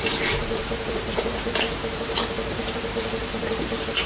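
Mouth-and-hands eating sounds of a seafood-boil mukbang: scattered wet clicks and smacks of chewing and handling sauced seafood. A steady faint hum runs underneath.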